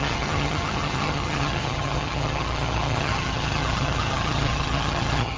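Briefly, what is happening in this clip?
Small single-cylinder four-stroke motorcycle engine running steadily under way.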